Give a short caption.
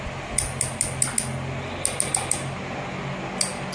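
Shimano Stradic 2500HG spinning reel's bail arm being worked by hand.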